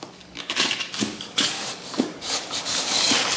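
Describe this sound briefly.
Unpacking a blender by hand: plastic wrapping rustling and hard plastic blender parts scraping and knocking against a styrofoam packing insert, an irregular run of short rustles, scrapes and knocks.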